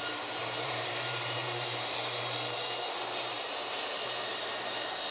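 Plunge-cut track saw running steadily as it is pushed along its guide rail, trimming a strip of about an eighth of an inch off the edge of a Baltic birch plywood sheet to square it.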